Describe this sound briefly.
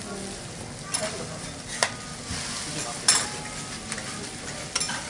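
Fried rice and egg sizzling on a steel teppanyaki griddle, with metal spatulas clacking and scraping on the plate at irregular intervals as they chop and toss the rice.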